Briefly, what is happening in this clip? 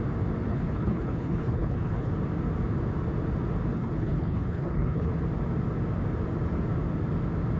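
Steady cabin noise inside an Airbus A320 in flight: the jet engines and rushing airflow make a deep, even rumble that does not change.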